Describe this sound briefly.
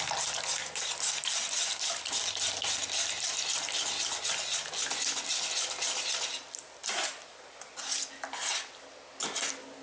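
Wire balloon whisk scraping and clinking against a stainless steel bowl while mixing egg yolks into a thick pandan cake batter.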